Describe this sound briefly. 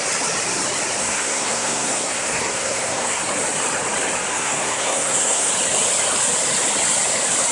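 Waterfall: white water rushing and splashing down a smooth rock slab in a steady, loud rush, its hiss swelling a few times.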